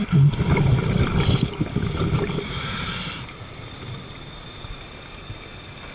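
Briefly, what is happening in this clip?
Underwater diver's breathing through a regulator.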